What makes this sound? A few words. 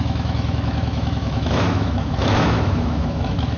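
motorcycle engine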